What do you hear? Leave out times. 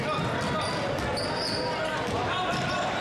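Basketball being dribbled on a hardwood gym floor during play, with short high sneaker squeaks and the chatter and shouts of players and spectators echoing in the gym.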